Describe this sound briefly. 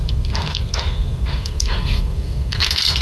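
Hard plastic parts of a DX Diesel-Oh toy robot clicking, snapping and rattling as they are handled and fitted together, the train cars locking onto the arms. The sound comes in irregular flurries of sharp clicks.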